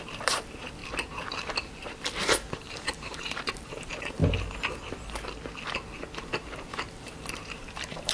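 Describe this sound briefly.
Close-miked chewing and mouth sounds of someone eating grilled mackerel with white rice: a steady run of short, wet clicks.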